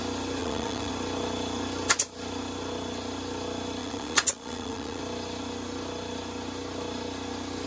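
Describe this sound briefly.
A motor running with a steady hum.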